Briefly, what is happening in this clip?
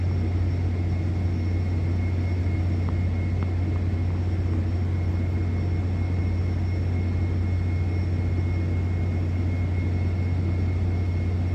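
A steady, loud low drone over a dense rumble, with a faint high whine above it, unchanging throughout.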